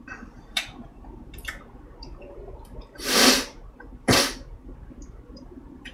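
Chopsticks stirring beaten egg in a fine-mesh sieve over an earthenware pot, giving scattered small clicks and scrapes against the mesh. Two loud breathy bursts stand out about three seconds and four and a half seconds in, the second starting sharply.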